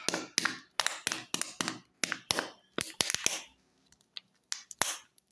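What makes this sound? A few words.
plastic wrapper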